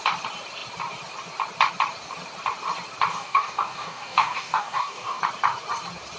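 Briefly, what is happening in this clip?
Chalk writing on a chalkboard.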